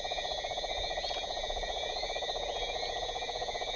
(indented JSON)
{
  "title": "Saint-claude",
  "date": "2010-08-01 21:23:00",
  "description": "Chants crapauds bœuf saison des amours",
  "latitude": "16.02",
  "longitude": "-61.68",
  "altitude": "556",
  "timezone": "America/Guadeloupe"
}